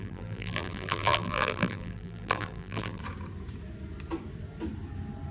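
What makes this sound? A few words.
packaging handling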